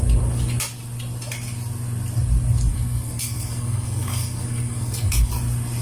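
Metal spoons clinking and scraping on ceramic plates and bowls during a meal: scattered sharp clicks, with a few dull low thumps and a steady low hum underneath.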